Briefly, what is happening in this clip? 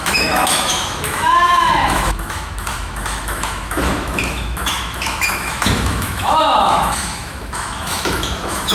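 Table tennis rallies: a celluloid ball clicking back and forth off rubber-faced bats and the table top. A few short, loud, high-pitched squeals rise above the clicks.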